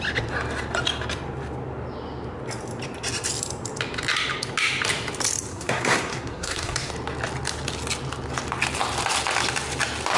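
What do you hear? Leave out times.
A cardboard shipping box being opened and handled by hand: cardboard rubbing and scraping, with many sharp clicks and crinkles in irregular spurts as flaps are folded back and the boxed phone is worked out of its cardboard tray.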